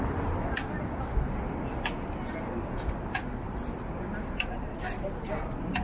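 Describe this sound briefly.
City street ambience: a steady low rumble of road traffic.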